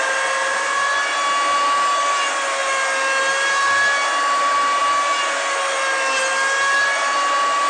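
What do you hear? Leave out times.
Handheld electric plane comes up to speed, runs with a steady high whine while planing a block of mild cheddar into fine shavings.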